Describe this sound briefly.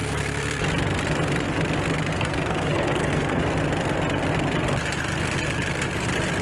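Engines of a column of tracked armoured vehicles running as they move off on snow, a steady mechanical drone with a low engine note.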